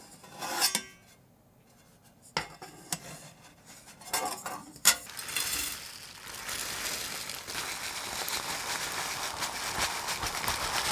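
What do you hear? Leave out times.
A few knocks.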